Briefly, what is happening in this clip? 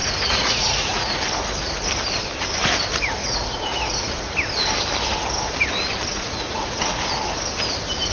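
Birds calling over a steady low background noise.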